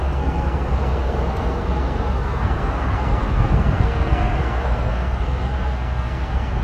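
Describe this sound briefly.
Heavy diesel earthmoving machinery (mini bulldozer and dump trucks) running continuously: a steady low engine drone, with engine pitch rising and falling a few times.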